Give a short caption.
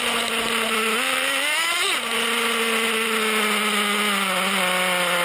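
Traxxas Revo RC truck's small nitro engine, heard close up from on board, revving up and down continuously as the truck is driven.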